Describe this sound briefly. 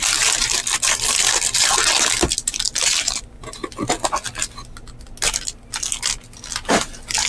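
Crinkling of sealed foil trading-card packs being handled and lifted out of a cardboard box, in bursts, with a few sharp clicks late on.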